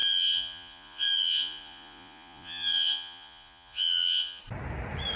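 A bird calling four times in an even series, each call short and loud, with a fifth call starting near the end.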